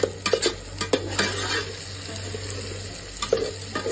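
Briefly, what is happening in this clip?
A metal spoon stirs and scrapes a sizzling onion-tomato masala in an aluminium pot, clinking against the pot's sides many times.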